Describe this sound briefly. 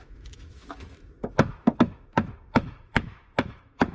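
Cordless drill driving screws into a wooden frame.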